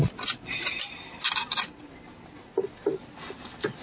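Scattered clicks, knocks and rubbing of a car's rear seat parts being handled and worked at by hand, with a short cluster of clicks in the middle and two brief voice sounds near the end.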